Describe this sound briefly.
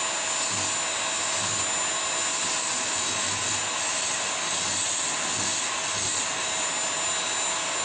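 Die grinder running at high speed with a steady high whine and a grinding hiss as it cuts into a BSA Bantam cylinder barrel, taking the lips out of the transfer and exhaust port edges.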